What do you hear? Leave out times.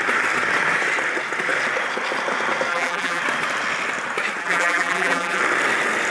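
Skateboard wheels rolling on a smooth tiled floor: a steady hiss of wheel noise, with a few faint knocks.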